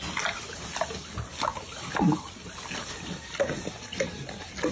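Pig chewing and smacking on soft ice cream, a wet click about once a second, with a louder low falling sound about two seconds in.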